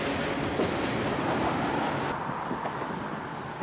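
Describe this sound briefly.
Double-stack intermodal freight train passing close by: the steady noise of steel wheels rolling on the rails as the loaded well cars go by.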